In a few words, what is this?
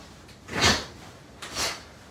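breathing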